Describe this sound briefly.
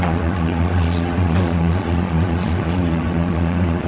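A knife cuts raw chicken on a cutting board.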